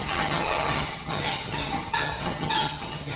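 Globe light bulbs being twisted out of the sockets of a brass vanity light bar: a series of short, irregular scraping sounds.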